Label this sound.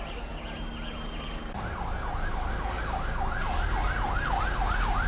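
siren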